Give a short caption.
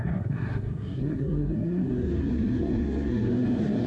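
Polaris RZR RS1 and Arctic Cat Wildcat XX side-by-sides drag racing.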